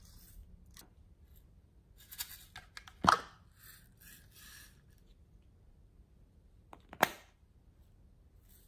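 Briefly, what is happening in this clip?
Small plastic slime add-in containers being handled, with scattered sharp clicks and taps.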